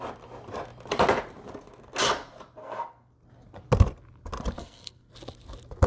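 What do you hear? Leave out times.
Clear plastic packaging crinkling and rustling as it is handled and slid out of a cardboard box.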